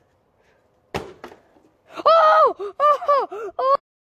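A sharp knock about a second in and a lighter second knock just after, from a plastic water bottle landing on a hard surface. Then boys yell loudly in high, excited cries that rise and fall, in several bursts, and cut off abruptly.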